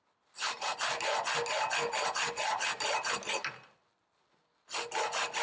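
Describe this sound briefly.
Metal hand file rasping back and forth across a metal washer clamped in a bench vice, cutting a slot.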